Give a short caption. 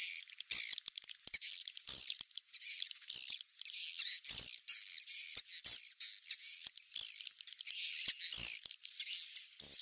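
A flock of swiftlets calling: a continuous, dense, high-pitched twittering.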